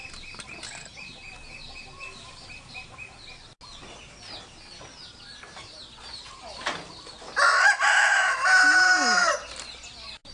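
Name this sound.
rooster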